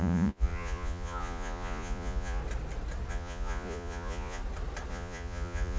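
Mechanical oven timer ticking steadily, about four ticks a second, after a short loud knock about half a second in.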